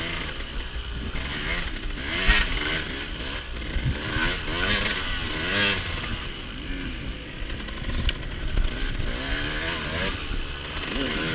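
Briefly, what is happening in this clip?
Dirt bike engines revving up and down over and over, their pitch rising and falling with the throttle.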